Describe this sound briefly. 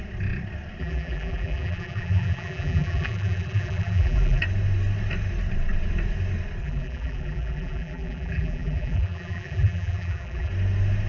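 Four-wheel-drive ute's engine pulling steadily in low range as it crawls up a rocky off-road climb, heard from a bonnet-mounted camera. The low rumble swells and eases with the throttle, and a few sharp clicks and clatters come from the rocks and the body.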